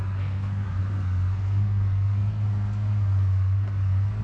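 Vehicle engine running, a steady low drone whose note rises slightly near the end.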